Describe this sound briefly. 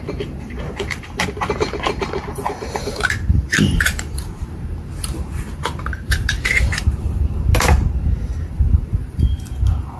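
Oysters being shucked with a knife: irregular clicks, scrapes and knocks of the blade and shells.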